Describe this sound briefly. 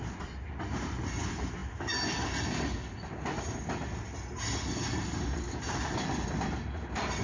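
A Norfolk Southern freight train of boxcars, tank cars and covered hoppers rolling past close up, its steel wheels rumbling on the rails with several brief high-pitched wheel squeals.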